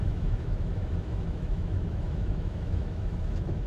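Steady low rumble and hiss of a car driving on a rain-soaked road, heard from inside the cabin.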